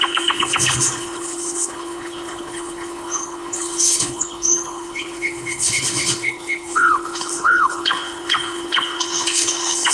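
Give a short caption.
A songbird singing.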